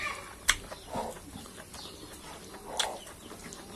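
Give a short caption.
Close-up eating sounds of a meal eaten by hand: fingers squishing rice into beef curry gravy, with wet smacks and a few sharp clicks.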